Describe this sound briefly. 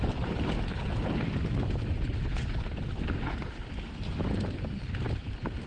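Wind noise buffeting the camera microphone while a mountain bike is ridden along a wooded trail, with short knocks and rattles from the bike going over bumps.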